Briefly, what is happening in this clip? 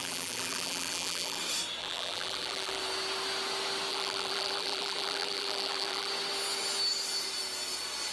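Portable jobsite table saw ripping a hardwood flooring plank in two cuts. The motor's whine sags in pitch while the blade is in the wood and climbs back when it runs free.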